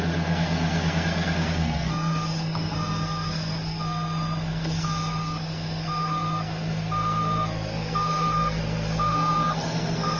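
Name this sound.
backup alarm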